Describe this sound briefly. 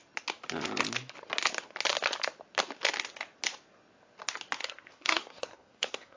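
Metallised anti-static bag being handled and pulled open, crinkling and crackling in irregular bursts.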